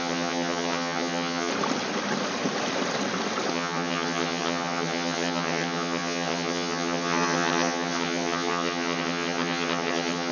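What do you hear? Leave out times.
Shallow rocky stream running and splashing over small cascades between boulders: a steady rush of water with a few brief louder swells.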